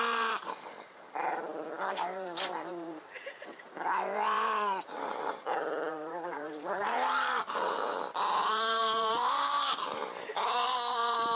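Small black-and-tan dog growling in odd, pitched, up-and-down moans. There are about seven calls, each half a second to a second and a half long, with short breaks between them.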